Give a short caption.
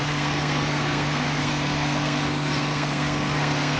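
A high-pressure water jet hissing continuously as it is sprayed onto a railway track bed, over a steady low machine hum, loud and unchanging throughout.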